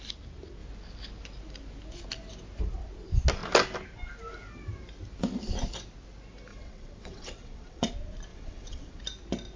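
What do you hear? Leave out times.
Plastic toy figures and their clear plastic blister tray being handled: scattered clicks and taps.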